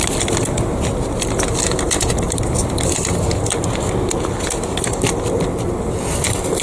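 Irregular small clicks and taps of hard plastic and metal as a small gearbox is pushed and shifted inside a toy tractor's plastic chassis by hand.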